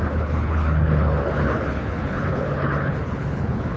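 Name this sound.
jet engine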